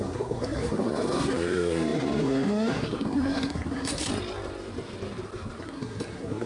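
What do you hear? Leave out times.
Enduro motorcycle engine revved in repeated short blips that rise and fall back, with a lower steady running sound in between, while the bike is worked slowly over creek-bed rocks.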